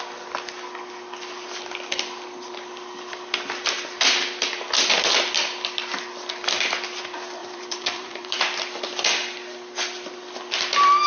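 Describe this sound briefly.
Newspaper crinkling and rustling under the paws of five-week-old Goldendoodle puppies as they scramble and play on it, in irregular crackles and scratches, over a faint steady hum.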